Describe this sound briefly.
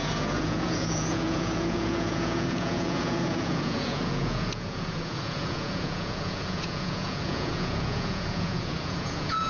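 JCB Loadall telehandler's diesel engine running, its pitch rising and falling as it revs up and settles while the machine moves and lifts bales.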